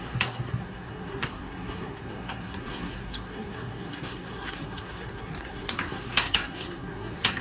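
Close-up chewing of a bite of meat lover's pizza: irregular small clicks and crackles of mouth and crust, over a steady low hum.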